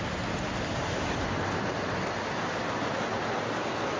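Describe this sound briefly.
Steady road-traffic noise of cars and vans passing slowly close by, a continuous rush of tyre and engine sound.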